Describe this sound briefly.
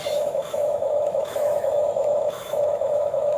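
Huina RC excavator's electric motors running in short stop-start bursts as the controls are worked.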